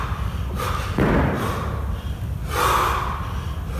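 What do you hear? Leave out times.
Heavy, rhythmic breathing of a man lifting a 24 kg kettlebell overhead in repeated jerks: quick forceful breaths between reps.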